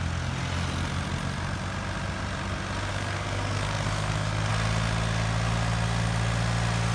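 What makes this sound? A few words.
tractor engine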